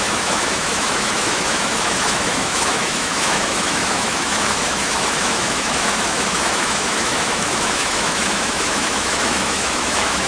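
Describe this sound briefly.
Water fountain running: falling water making a steady, even splashing rush, unbroken throughout.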